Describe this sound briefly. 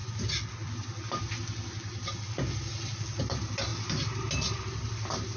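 Metal spatula scraping and clanking against a steel wok, stirring sliced onions and potato pieces that sizzle as they fry in oil. The strikes come at irregular intervals over a steady low hum.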